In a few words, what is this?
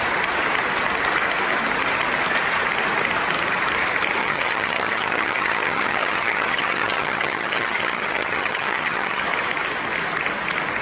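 applause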